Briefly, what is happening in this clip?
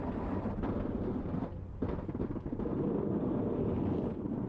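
Chevy 3500HD pickup engine running and revving, rising and falling in pitch, as its Boss DXT V-plow blade pushes snow.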